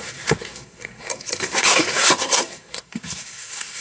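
Zipper of a small zippered carry pouch being pulled shut: one rasping run of about a second and a half, after a single light click near the start.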